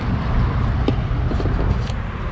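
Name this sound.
aerosol spray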